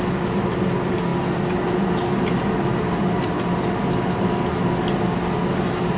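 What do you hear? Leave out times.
Steady mechanical hum of a small restaurant's room tone, with a few light clicks and taps scattered through it.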